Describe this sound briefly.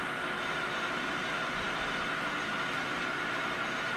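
Metal lathe running steadily with a constant whine, its four-jaw chuck spinning, while it takes a light final finishing cut along an O1 tool steel bar.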